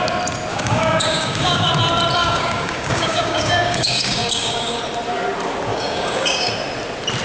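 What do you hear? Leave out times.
Indoor basketball game on a hardwood court: the ball bouncing, sneakers squeaking, and players calling out, all echoing in a large sports hall.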